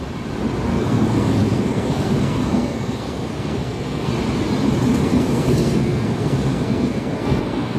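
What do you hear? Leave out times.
Rajdhani Express rushing through a station at speed.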